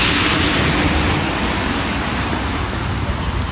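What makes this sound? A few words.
car tyres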